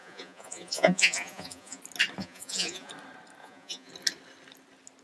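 Knife and fork cutting into a soft steak and kidney pudding on a plate: scattered quiet scrapes, soft squelches and light clicks of cutlery against the plate.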